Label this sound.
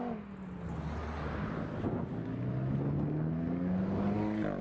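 car engine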